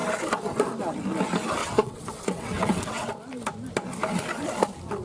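A long metal stirring rod knocking and scraping against the side of a large aluminium cooking pot as a batch of mung bean daal is stirred, with repeated sharp knocks.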